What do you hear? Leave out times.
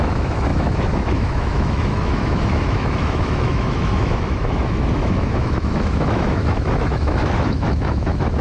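Sodi RT8 rental kart's engine running on track, heard from the driver's seat, with heavy wind noise on the microphone; a loud, steady drone.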